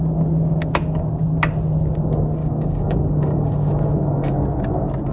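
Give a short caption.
Sharp clicks of plastic push clips being pried out of a plastic engine cover with a small screwdriver.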